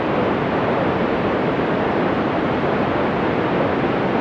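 Steady loud hiss of a two-metre FM amateur radio receiver on 145.000 MHz, its squelch open with no clear signal coming through: plain radio static.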